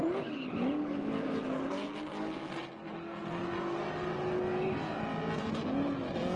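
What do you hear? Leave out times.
Two drift cars sliding in tandem: engines revving up and down in pitch over the continuous screech of spinning, smoking tyres.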